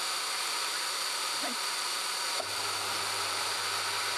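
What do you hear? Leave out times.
Milling machine running steadily as its gear cutter cuts teeth into a steel gear blank.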